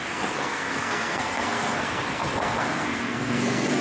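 Road traffic running across the Story Bridge deck, a steady rush of cars, with a deeper engine hum from a heavier vehicle building near the end.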